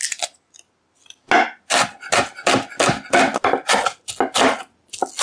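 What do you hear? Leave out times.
Kitchen knife chopping scallions and onion on a bamboo cutting board.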